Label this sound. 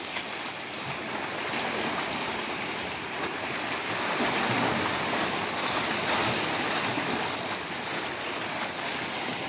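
sea waves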